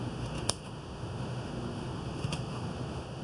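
Scissors snipping through a yarn pompom to trim it round: a few faint, separate snips, the clearest about half a second in.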